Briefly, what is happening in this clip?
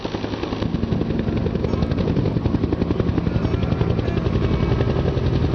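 Bell UH-1H Huey helicopter's two-bladed main rotor beating in a fast, even thump, growing steadily louder throughout.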